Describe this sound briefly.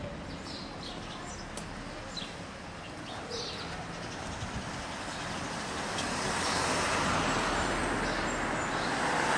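Street traffic: cars passing along a town main street.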